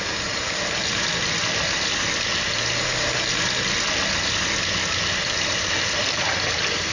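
Kitchen tap running steadily, the stream of water pouring over a revolver held under it in the sink.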